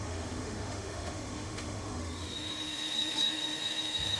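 Steady low machine hum, joined about halfway through by a high, steady squealing whine.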